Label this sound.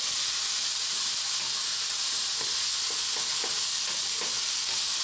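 frying vegetables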